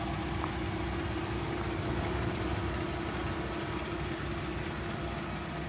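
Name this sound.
truck engine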